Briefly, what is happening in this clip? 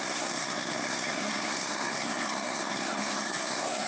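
Diesel tractor engines of a New Holland 3630 and an Arjun Novo 605 running steadily under heavy load as the two tractors pull against each other in a tug of war.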